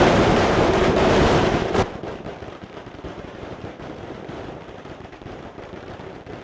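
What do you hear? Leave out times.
A string of firecrackers going off in a rapid, very loud barrage of bangs that starts all at once.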